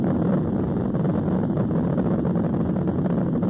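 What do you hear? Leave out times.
Boeing 737 jet engines heard from inside the cabin during takeoff: a loud, steady low roar through the takeoff roll and liftoff.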